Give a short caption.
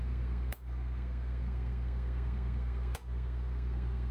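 Sharp metal knocks from knife forging, about seven at irregular spacing, over a loud steady low hum.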